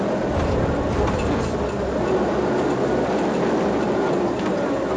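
Dakar rally race truck heard from inside its cab while driving over a rough desert track: a loud, steady rumble of the engine and drivetrain mixed with the rattle and clatter of the cab.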